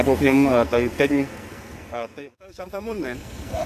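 Men talking over steady street-traffic noise. The sound drops out for a moment just past halfway, then the talking resumes.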